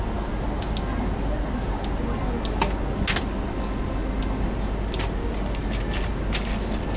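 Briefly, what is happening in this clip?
Computer keyboard keystrokes and clicks tapping sporadically over a steady background hiss and hum.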